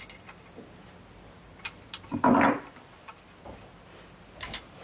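A filament holder being screwed by hand onto the back panel of a 3D printer: scattered light clicks and taps, with one short, louder rub about halfway through.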